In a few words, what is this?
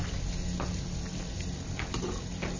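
stirring spatula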